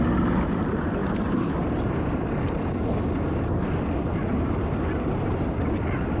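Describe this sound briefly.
Fishing boat's engine running steadily underway, with water and wind noise.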